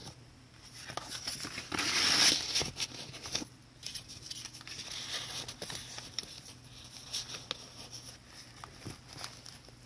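Paper rustling with small taps and clicks as a tag is slid in and out of a paper pocket and the journal's pages are handled; the loudest rustle comes about one and a half seconds in.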